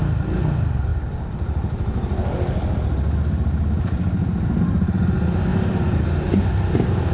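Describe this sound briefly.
Rusi Classic 250 motorcycle's engine running while it is ridden, its note rising and falling with the throttle, with wind and road noise.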